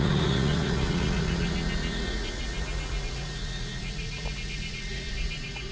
Paper Dome, 桃米里 Nantou County - Walk along the path
Walk along the path, Brook, Cicada sounds